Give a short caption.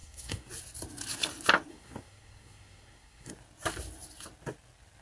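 Sheets of paper and card-stock picture cards rustling and sliding as they are handled and laid down, in scattered short rustles.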